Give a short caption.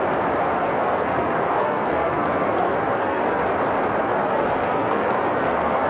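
Steady, loud rush of airflow over a camera microphone on an ultralight aircraft in flight. It is an even noise with no distinct engine note and no changes.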